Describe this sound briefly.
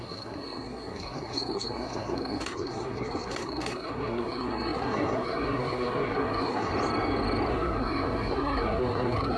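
Passenger train running across a long viaduct.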